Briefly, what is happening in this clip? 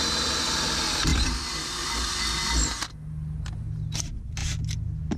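DeWalt cordless drill with a small twist bit boring a pilot hole through a steel mounting plate. It starts with a couple of short trigger bursts.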